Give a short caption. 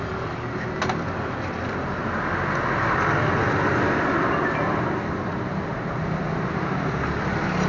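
Passing road traffic: vehicle engines swelling and fading in a steady wash of road noise.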